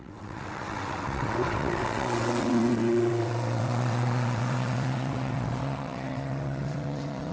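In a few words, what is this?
car engine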